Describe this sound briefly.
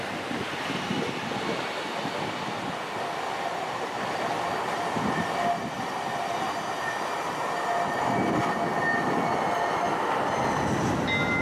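Atlanta Streetcar (Siemens S70 light-rail car) running on street track, with electric-motor whine sliding down in pitch over a steady rumble.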